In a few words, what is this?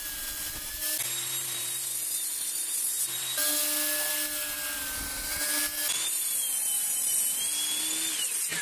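power saw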